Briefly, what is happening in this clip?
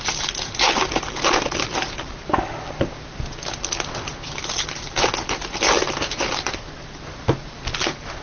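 Wrapper of a Topps baseball card silver pack crinkling and tearing as it is worked open by hand, in irregular crackly bursts.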